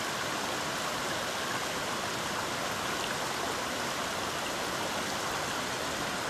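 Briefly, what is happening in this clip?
Shallow stream running over pebbles and stones: a steady, even rush of water.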